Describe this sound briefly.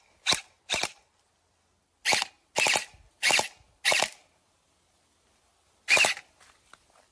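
Battery-powered Vasvarn UZI gel blaster firing about a dozen single shots of gel balls, each a short sharp crack, spaced irregularly with pauses and some fired in quick pairs.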